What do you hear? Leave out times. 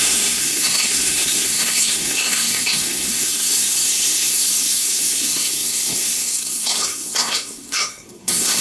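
Food sizzling in a hot wok while it is stir-fried, with a metal spatula scraping and clattering against the pan.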